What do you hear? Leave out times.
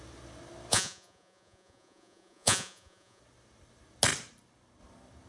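A Mercury Rise Torpedo Revolver (TR50), a CO2-powered .50-calibre launcher, firing darts shot after shot.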